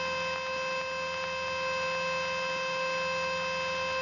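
Cessna 150's stall warning horn sounding one steady, unbroken tone over the engine running at full power as the nose is pulled up for lift-off: a sign the wing is near the stall angle, the plane climbing too steeply.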